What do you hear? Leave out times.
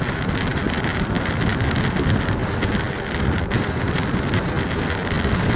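Steady rush of wind on the microphone mixed with road and engine noise from a motorcycle riding along at a constant pace.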